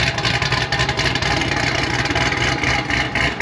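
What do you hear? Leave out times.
Cadillac CTS-V's supercharged V8 idling steadily.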